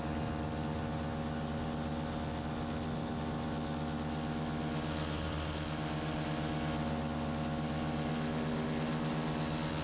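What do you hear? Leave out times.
Small aircraft engine and propeller droning steadily in flight, heard from on board.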